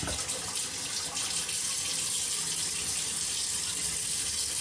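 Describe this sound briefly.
Shower running: a steady rush of water.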